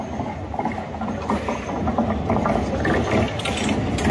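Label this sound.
street noise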